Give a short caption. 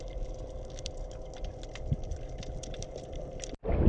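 Underwater sound picked up by a diving camera: a steady muffled rumble of sea water with scattered faint clicks.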